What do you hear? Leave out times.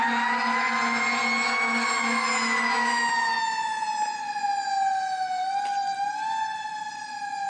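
Fire engine siren wailing.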